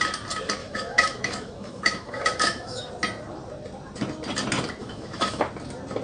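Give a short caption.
Metal clinks, taps and tool clatter as a Stihl MS 660 chainsaw's engine is taken apart by hand, with scattered small knocks throughout.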